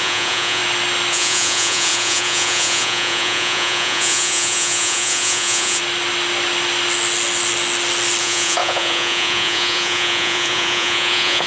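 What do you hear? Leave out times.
Dental lab handpiece running steadily with a finishing wheel, its motor giving a constant whine while the wheel grinds a metal alloy coping in spells of scratchy high hiss that start and stop as it is pressed on and lifted. The handpiece is set at a low speed meant for finishing zirconia.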